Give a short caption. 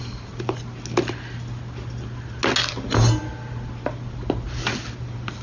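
Scattered clicks, taps and light crinkling from a thin lead hobby came strip being pressed and worked by hand around the edge of a stained glass piece, with the glass and tools knocking now and then on the work board. A faint steady low hum runs underneath.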